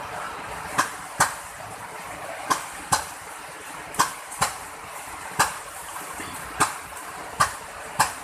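Rainwater dripping, landing in about ten sharp, irregular taps over a faint steady hiss of light rain.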